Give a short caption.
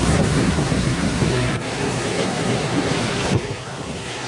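Wind buffeting the microphone of a camera on a moving bicycle.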